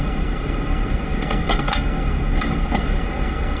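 A few light clicks and taps, clustered around the middle, as a small die-cast toy truck body and its plastic interior piece are handled, over a steady low hum.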